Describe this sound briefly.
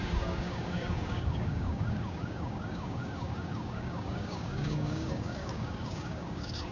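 Emergency vehicle siren in a fast yelp.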